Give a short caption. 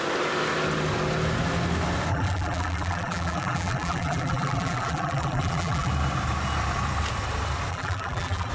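A BMW sedan's engine idling steadily.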